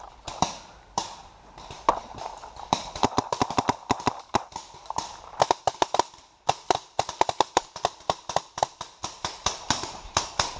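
Paintball markers firing: a few single shots, then from about two and a half seconds in rapid, irregular strings of shots, with a brief lull near the middle.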